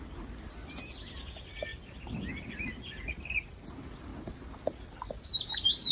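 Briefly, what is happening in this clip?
Willow warbler singing: two phrases of quick, sweet notes that step down in pitch.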